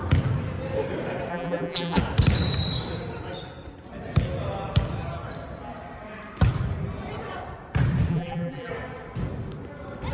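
Volleyball rally in an echoing gymnasium: several sharp slaps of the ball being hit, spaced irregularly across the rally, with players' voices between them.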